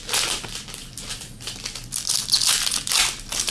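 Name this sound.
card pack wrapper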